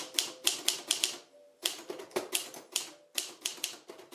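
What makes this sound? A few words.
clicking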